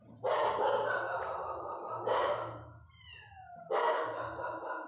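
An animal crying loudly three times: a long cry near the start, a short one in the middle and another about four seconds in, with a short falling call between the last two.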